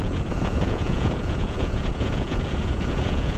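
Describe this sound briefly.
Loud, steady wind rumble buffeting the microphone, starting abruptly just after the picture cuts in.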